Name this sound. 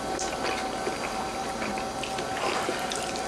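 chewing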